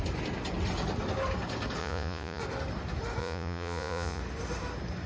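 Freight train of petroleum tank cars rolling past, a steady low rumble of wheels on rail.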